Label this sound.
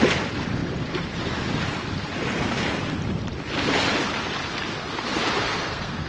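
water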